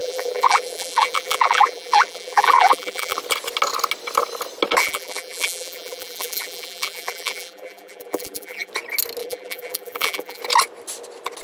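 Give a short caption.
Scattered light clicks, taps and rustles of hands handling a plastic battery cell holder and cylindrical 18650 lithium-ion cells.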